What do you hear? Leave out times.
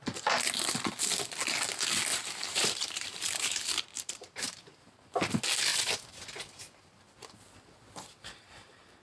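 Plastic shrink-wrap on a cardboard box being slit with a knife.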